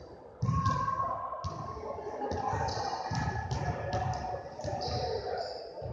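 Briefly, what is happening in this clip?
Basketballs bouncing on a hardwood gym floor, the repeated thuds echoing in the large hall, with short high squeaks and indistinct voices in the background.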